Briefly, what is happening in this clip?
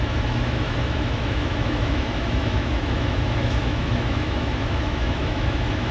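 Steady low hum with an even hiss over it, a constant background drone that does not change.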